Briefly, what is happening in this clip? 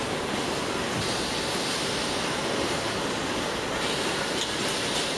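Steady machine din of a washing-powder carton packing line running, with its conveyor belt and packing machines going continuously.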